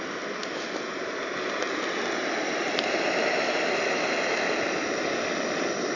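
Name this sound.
gas burner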